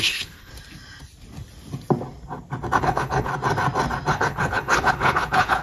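A coin scratching the coating off a paper scratch-off lottery ticket on a wooden tabletop. After a brief knock near the start, it settles into rapid, even back-and-forth scraping strokes from about one and a half seconds in.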